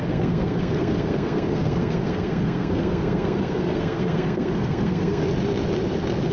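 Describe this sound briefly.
TIP TIG welding of 904 stainless steel under argon.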